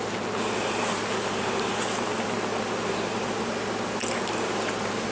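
A steady low electrical hum, like a buzz, with a couple of faint light clicks about three and a half seconds in and near the end.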